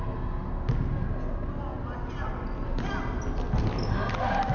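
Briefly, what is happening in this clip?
A basketball bouncing on a hardwood gym floor amid the overlapping voices and shouts of children and spectators, echoing in a large hall.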